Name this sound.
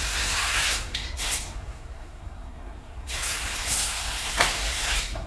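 spray can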